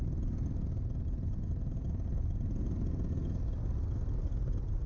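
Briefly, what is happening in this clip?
Paramotor engine and propeller running steadily in flight, with wind buffeting the microphone.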